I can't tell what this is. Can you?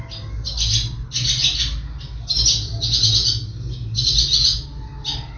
Soundscapes > Nature
A large group of common swallows (hiruma rustica) at a farm in Apeldoorn, Netherlands.
rustica, hiruma, Swallows